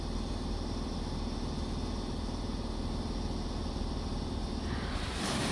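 Hokuso Railway 7300 series electric train standing at the platform, its onboard equipment humming steadily. About four and a half seconds in comes a short, louder hiss of compressed air: the brakes releasing just before the train pulls away.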